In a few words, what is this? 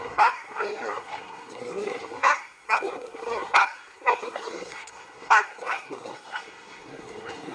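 dog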